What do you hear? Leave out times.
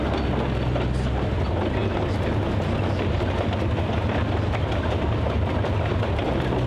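Tiger II tank's Maybach HL 230 V-12 petrol engine running as the tank drives slowly on its tracks, a deep, steady engine sound with a dense noisy layer above it.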